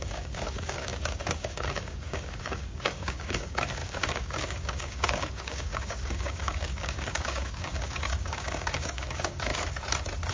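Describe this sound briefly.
Big Blue bath bomb fizzing in a stainless steel mesh sieve as it is swirled through bath water: a faint, dense crackle of tiny pops over a hiss.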